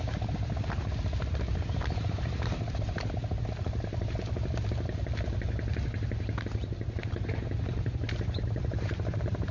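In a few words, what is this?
engine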